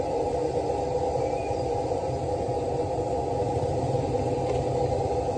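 A steady low rumble of background noise with a faint hum in it, unchanging and without distinct knocks or clicks.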